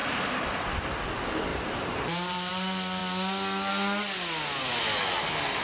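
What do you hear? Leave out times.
Street traffic noise.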